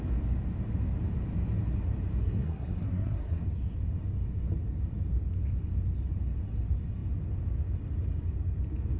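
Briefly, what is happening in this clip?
Steady low rumble of a TGV Duplex high-speed train running on the track, heard from inside a passenger car, with a few sharp clicks.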